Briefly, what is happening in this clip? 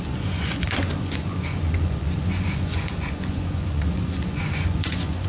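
Craft knife blade scratching and clicking in short strokes as it cuts through cardstock on a cutting mat.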